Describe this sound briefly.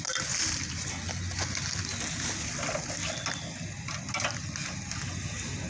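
Metal knocks and clanks of a wheel being handled and fitted onto a mini tiller's axle.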